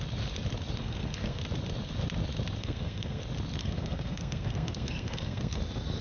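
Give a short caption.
Split-log wood campfire burning in a steel fire ring, with sharp crackles and pops scattered irregularly over a low steady rumble.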